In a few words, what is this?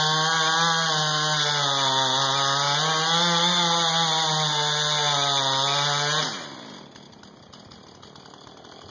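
chainsaw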